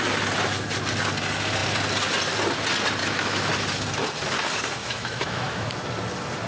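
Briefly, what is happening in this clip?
A fireboat's engine hums steadily under a loud rushing hiss of water spray, with irregular cracks and snaps over it.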